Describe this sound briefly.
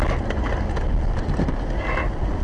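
Car interior heard on a dashcam.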